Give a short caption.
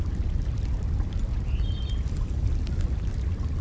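Steady rush of running water with scattered drip-like ticks.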